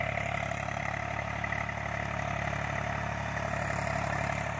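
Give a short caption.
Eicher tractor's diesel engine running steadily under load as it pulls a PTO-driven rotavator through dry soil. The engine note stays even throughout, with a constant mechanical whirr above it.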